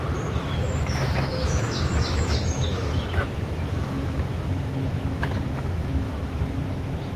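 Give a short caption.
Outdoor garden ambience with birds singing.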